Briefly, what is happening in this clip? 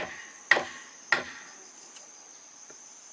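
Sharp knocks of wood or bamboo being struck or chopped with a tool, some single and others in quick runs of two to five, over a steady high drone of insects.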